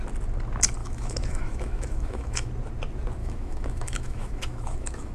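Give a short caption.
Close-up mouth sounds of someone eating rice by hand.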